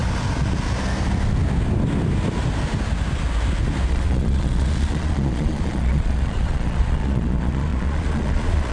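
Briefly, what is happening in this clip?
Street traffic running steadily while a Škoda 14Tr trolleybus approaches.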